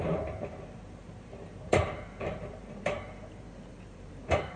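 Sharp knocks and clicks of a wall fan's wire guard being handled and fitted during reassembly, about three strikes a second or so apart.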